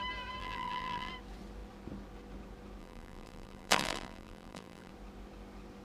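A high, drawn-out squeal lasting about a second and a half, then a single sharp knock about four seconds in, over a steady low hum.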